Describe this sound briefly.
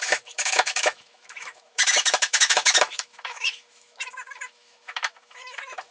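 Cordless drill driving lag bolts through a metal TV wall-mount bracket into the wall, in several short bursts with pauses between.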